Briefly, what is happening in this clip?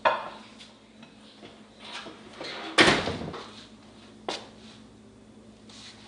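A few sharp knocks and clatters of household objects being handled.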